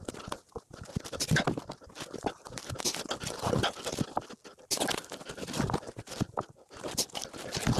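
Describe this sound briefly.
Freshly sawn pine boards being handled and stacked: irregular sharp wooden knocks and clatters as boards are lifted, dropped and laid against one another, with boots crunching in snow.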